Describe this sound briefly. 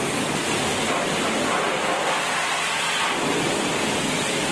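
Water jet from a hose spray gun hissing steadily against a motorcycle and a wet tiled floor.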